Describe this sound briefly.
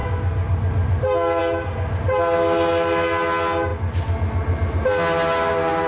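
Diesel locomotive's multi-chime air horn (a Nathan K3) blowing a series of long and short blasts, some in close pairs, over the steady low rumble of the approaching train.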